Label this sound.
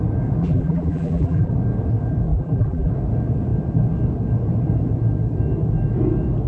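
train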